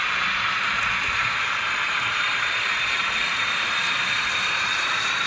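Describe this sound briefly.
Model railway diesel locomotive and its coaches running along the track: a steady whirring hiss from the motor and the wheels on the rails.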